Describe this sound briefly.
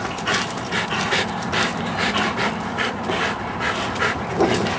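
Two American bulldogs breathing hard and panting in quick noisy breaths while gripping and tugging on a spring pole.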